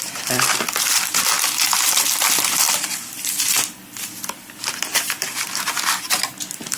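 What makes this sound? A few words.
card packaging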